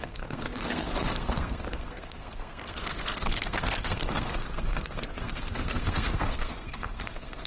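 Mountain bike tyres rolling fast over a loose stone trail: stones crunching and clattering in a dense, irregular crackle, over a steady low rumble.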